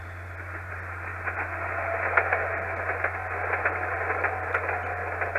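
Recorded sound of a subway train passing by, played back from an MTH DCS locomotive sound file with the highs cut off: a rushing noise with scattered sharp clicks that swells over the first couple of seconds, holds, and fades near the end.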